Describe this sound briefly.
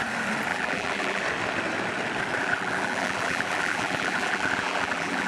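Lionel toy train's electric motor, gears and wheels running steadily along the track, heard close up from a camera riding on the train.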